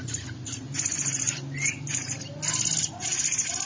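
Young sabiá thrush chicks calling: about three short bouts of rapid, very high-pitched notes, with a small rising chirp and a few faint lower whistles between them.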